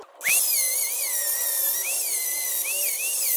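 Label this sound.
scroll saw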